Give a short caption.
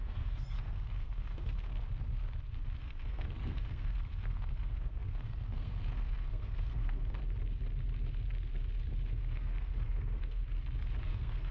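Steady wind buffeting and low rumble on a moving camera's microphone.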